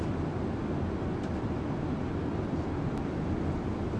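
Steady low roar inside the cabin of a Boeing 777 at cruise altitude: engine and airflow noise, unchanging in level.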